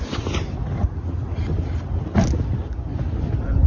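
Wind buffeting a phone's microphone as a steady, uneven low rumble, with a few brief rustles of jacket fabric brushing against it near the start and about two and a half seconds in.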